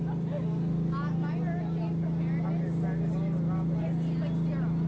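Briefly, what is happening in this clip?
A dive boat's engine running with a loud, steady low drone that does not change, heard from inside the boat's cabin. People talk over it.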